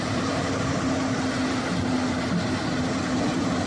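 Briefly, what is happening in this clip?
Diesel engines of large crawler excavators running steadily under load, with a few sharp clunks of rock and steel as a dump truck is loaded.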